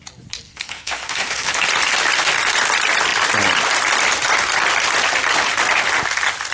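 Audience applauding: scattered claps at first, swelling within about a second and a half into full applause that thins out near the end.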